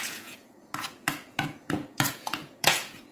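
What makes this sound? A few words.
spoon stirring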